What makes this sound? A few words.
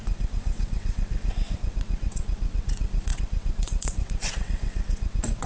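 microphone hum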